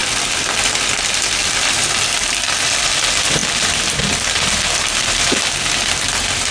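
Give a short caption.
Shredded cabbage and enoki mushrooms sizzling in hot oil in a non-stick frying pan.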